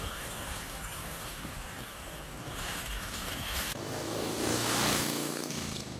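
Wind rumbling on a phone microphone over rushing surf as a wave breaks. About three and a half seconds in, a racing motorcycle engine sweeps past, swelling quickly and then fading.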